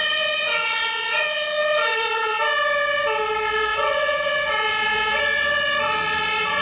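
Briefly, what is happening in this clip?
Dutch fire-service truck's two-tone siren alternating steadily between a high and a low note.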